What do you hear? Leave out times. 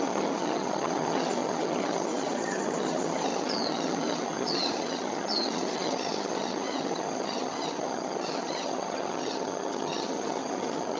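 Outdoor dawn ambience: a steady chorus of insects holding several high continuous tones over a constant low background hum.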